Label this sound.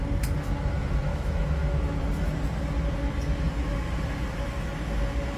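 machine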